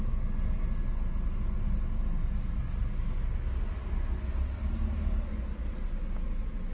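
Steady low mechanical hum and rumble in the cab of a switched-on battery-electric coach, from its running onboard equipment.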